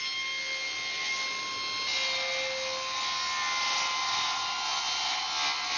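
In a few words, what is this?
table saw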